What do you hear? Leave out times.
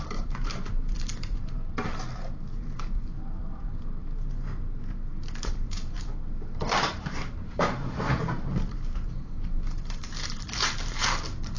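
Hockey card packs and a cardboard blaster box being torn and crinkled open by hand, with cards shuffled and handled, in scattered short bursts.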